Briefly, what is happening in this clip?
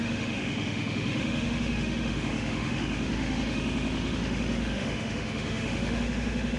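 Weiand-supercharged big-block Chevrolet V8 idling.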